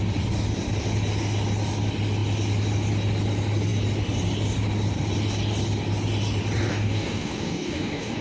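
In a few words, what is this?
jet engine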